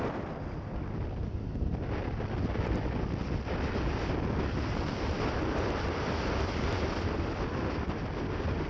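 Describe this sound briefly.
Wind buffeting the microphone of a camera on a moving Honda PCX 125 scooter, a steady rushing noise with the scooter's engine and road noise underneath.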